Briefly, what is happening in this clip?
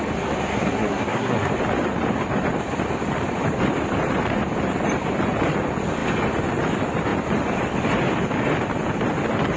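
Wind rushing over the microphone aboard a passenger train running at speed, a loud, steady roar with no clear wheel rhythm.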